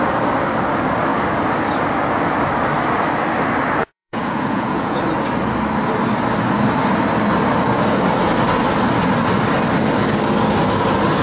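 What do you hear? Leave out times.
Steady street and traffic noise.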